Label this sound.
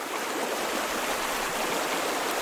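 creek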